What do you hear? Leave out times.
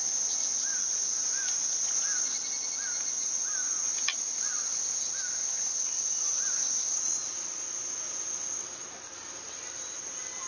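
A steady, high-pitched insect chorus throughout.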